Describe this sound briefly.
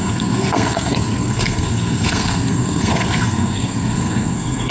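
Hands squelching and sloshing through shallow wet mud while groping for fish, with a few sharp clicks.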